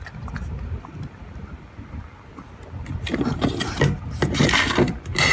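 Stainless steel dog bowl scraping and knocking against the floor as it is pushed about. A quiet start gives way to a run of scrapes and clanks from about halfway in, with a short metallic ring near the end.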